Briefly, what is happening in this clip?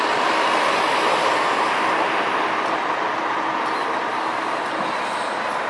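Scania hybrid bus standing at a stop with its machinery running: a steady hum with a thin steady tone.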